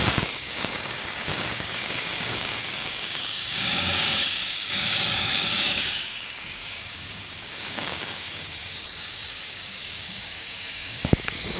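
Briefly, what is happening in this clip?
Compressed air and condensate hissing out of a dental air compressor's tank drain as the tank is purged, a steady loud spray.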